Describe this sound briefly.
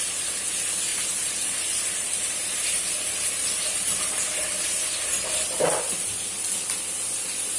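Whole shrimp sizzling in garlic butter in a wok while a wooden spatula stirs and turns them, knocking and scraping against the pan.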